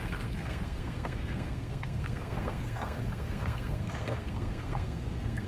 Recorded in the middle of Taylor-Massey Creek. Sounds of birds (mainly red-winged blackbirds), dogs, the creek, occasional passers-by on the recreational trail, susurration of leaves.